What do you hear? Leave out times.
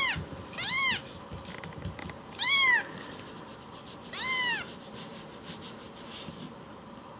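Very young kitten mewing.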